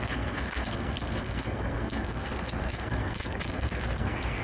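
Hands rolling a small bundle into a ball between the palms: faint, scattered crinkling and rustling.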